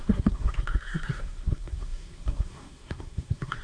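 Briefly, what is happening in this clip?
Handling noise on a handheld phone camera: irregular soft clicks and low thumps.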